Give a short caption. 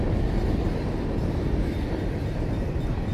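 Covered hopper cars of a freight grain train rolling past close by: a steady, loud rumble of steel wheels with clickety-clack over the rail joints. The grade crossing's Safetran mechanical bell keeps ringing faintly through it.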